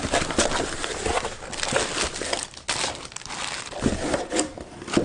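A cardboard shipping box being opened by hand: the flaps rustle and the plastic bag inside crinkles, with irregular sharp crackles. The loudest of these is a single sharp click near the end.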